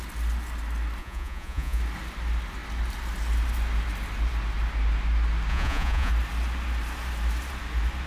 while windows are open, Maribor, Slovenia - bamboos, curtain, paper
bamboos, curtain and japanese paper, moved by wind, night traffic ambiance, passersby